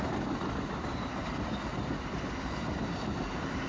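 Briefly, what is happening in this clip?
Amtrak passenger train passing close by.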